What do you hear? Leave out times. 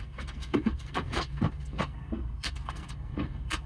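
Scattered sharp clicks and knocks of melamine panels and hand tools being moved about on a wooden workbench, over a low steady hum.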